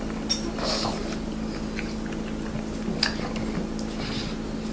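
Pug snuffling and licking at the floor after a donut, faint, with a few sharp clicks over a steady low hum.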